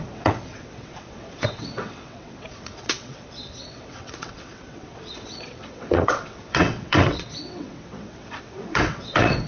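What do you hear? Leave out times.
Cleaver chopping a large river fish into steaks on a wooden chopping block.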